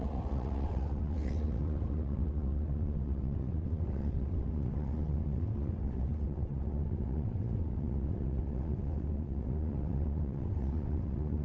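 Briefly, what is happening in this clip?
Engine and road noise inside a car's cabin while driving at speed: a steady low drone.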